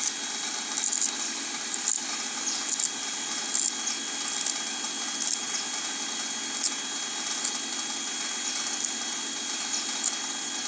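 A small knife cutting fresh coriander stems against the thumb, with a short crisp snip about once a second that stops before the end. A steady hum runs underneath.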